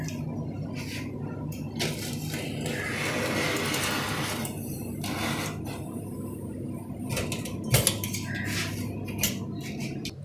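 A utility knife cutting and scraping old silicone sealant along the rim of a stainless-steel sink, with a few sharp metallic clicks and knocks, the loudest about seven and a half seconds in.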